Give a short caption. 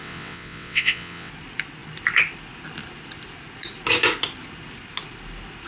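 Small plastic cosmetic cases being handled.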